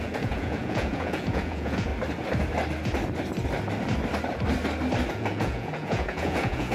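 Pakistan Railways passenger coaches passing close alongside on the next track: a loud, steady rumble with rapid clickety-clack of steel wheels over the rail joints.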